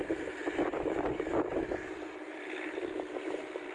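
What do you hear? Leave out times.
Massey Ferguson tractor engine running steadily as the tractor works a flooded rice paddy with a rotary tiller, with gusts of wind on the microphone coming and going.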